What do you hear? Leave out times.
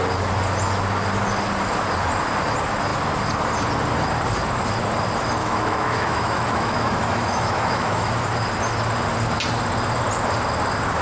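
Steady high-pitched trilling of insects.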